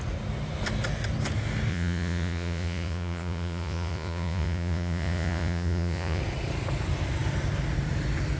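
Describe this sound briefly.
Steady low outdoor rumble.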